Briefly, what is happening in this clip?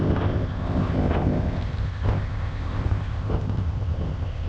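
Adventure-touring motorcycle engine running steadily under way on a dirt track.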